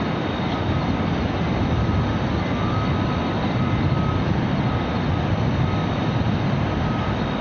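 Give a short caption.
Steady low rumble of distant industrial machinery.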